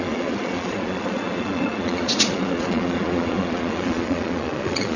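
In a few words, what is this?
budgerigar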